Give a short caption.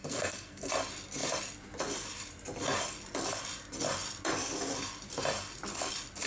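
A plastic spoon stirs dry sago pearls (sabudana) as they roast in a frying pan.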